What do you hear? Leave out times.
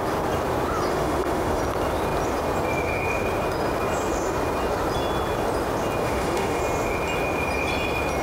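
Soft, scattered high chime tones over a steady faint hiss.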